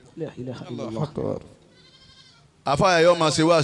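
A man's voice chanting religious verses over a microphone, its pitch wavering in quick vibrato. A quieter stretch of voice comes first, then the chanting returns loudly about three seconds in.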